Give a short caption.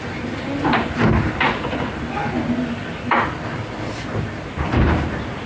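Household knocks and thumps as someone moves about a room.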